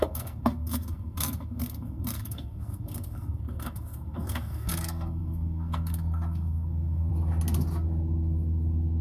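Small metallic clicks and scrapes of bolts and a wrench being worked by hand into the inspection cover under the car. From about four and a half seconds in, a steady low hum runs underneath.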